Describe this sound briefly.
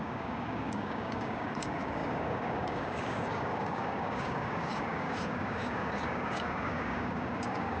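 Steel mortar striker scraping and rubbing along fresh mortar joints in brick, a run of short strokes as the joints are struck smooth.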